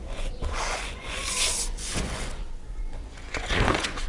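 Paper rustling and rubbing as hands handle the glossy pages of a large book, in a few brief rustles over a low steady hum.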